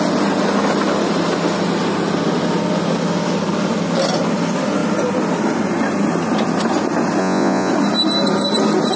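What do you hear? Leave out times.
Komatsu PC300-8 hydraulic excavator's six-cylinder diesel engine running steadily, a constant loud mechanical drone.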